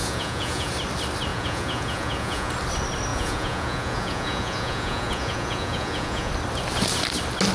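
A thrown knife striking a wooden target once near the end, a single sharp knock, just after a couple of lighter clicks.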